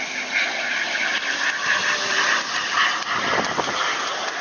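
Corded electric cutting tool running as brush is cut back, a steady motor whine that wavers with the load, with snapping clicks of twigs and branches.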